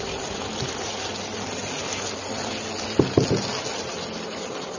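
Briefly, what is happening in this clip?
Egg curry gravy sizzling steadily in a non-stick kadhai as a spatula stirs it.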